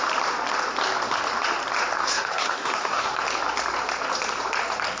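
Audience applauding, a dense patter of clapping that thins slightly near the end.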